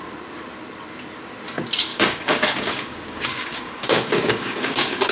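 Irregular clattering and knocking of small hard objects being handled, in two bursts starting about one and a half and three and a half seconds in.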